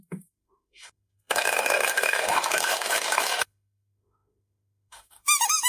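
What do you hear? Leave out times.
Squeaking.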